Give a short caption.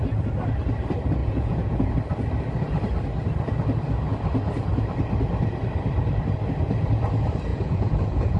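Local passenger train running at speed, its wheels clattering over the rail joints in a run of sharp clicks over a steady low rumble, heard from an open window of the coach.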